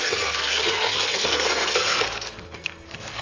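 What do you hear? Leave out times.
Rampage Road Rustler 4x4 remote-control toy ATV driving, its small electric motor and plastic gears whining loudly and steadily.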